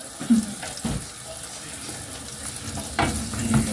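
Mushrooms sizzling in butter in a frying pan, a faint steady hiss, with a dull knock about half a second in. From about three seconds in, a wooden spoon clacks against the pan as the mushrooms are stirred.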